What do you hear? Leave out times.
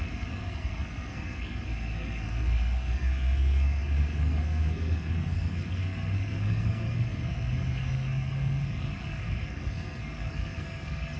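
Steady low rumble with a constant hum.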